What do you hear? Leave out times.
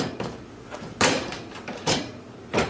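A top-of-stairs baby gate being handled at its upper hinge and wall mount.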